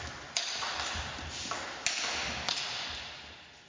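Table tennis rally: a celluloid-type ball struck by rubber-covered bats and bouncing on the table, a sharp click about every half second.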